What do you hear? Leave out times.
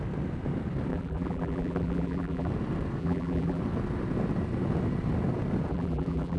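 Heavy wind and rain noise on a helmet microphone with no windscreen at highway speed.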